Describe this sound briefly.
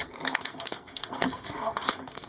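Clear plastic bag crinkling and rustling in the hands as an Echo Dot's power adapter and cable are unwrapped from it.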